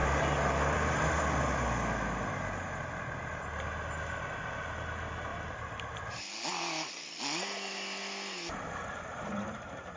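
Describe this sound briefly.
Diesel tractor engines running.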